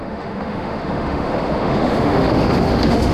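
Tyre and wind rush of the hydrogen fuel cell Toyota Hilux pickup driving by on loose gravel, swelling to a peak about two and a half seconds in and fading near the end. There is no engine note, as fits its electric fuel cell drive.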